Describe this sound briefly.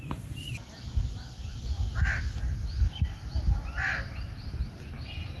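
A white pigeon flapping its wings while held in a person's hands: a few wingbeat thumps with feather rustles.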